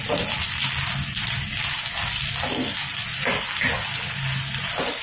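Sliced shallots frying in hot sesame oil in a clay pot: a steady sizzle, with a wooden spatula stirring and knocking against the pot every second or so.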